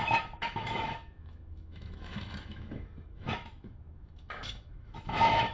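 Metal hand tools clinking and scraping in several short bursts, the loudest near the end.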